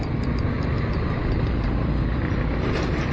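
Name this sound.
background noise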